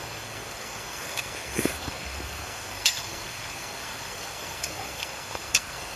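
Metal cutlery clinking against ceramic plates a few times, with two sharper clinks about halfway through and near the end, over a steady background noise.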